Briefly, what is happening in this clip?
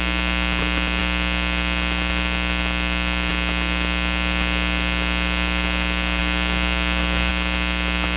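Steady electrical mains hum with many even overtones, unchanging in level.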